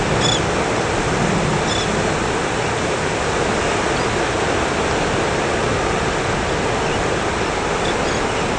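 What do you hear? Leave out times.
Surf breaking and washing on a sandy beach, a steady wash of noise.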